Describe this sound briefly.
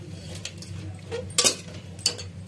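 Perforated metal spatula scraping and clinking against an aluminium pot as chicken and ginger-garlic paste are stirred and fried, with a light sizzle underneath. The scrapes come at irregular moments.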